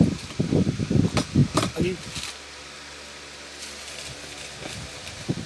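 A person talking for the first two seconds or so, with two sharp clicks among the words, then a few seconds of steady low hum before talking resumes near the end.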